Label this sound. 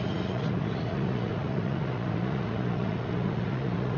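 spatula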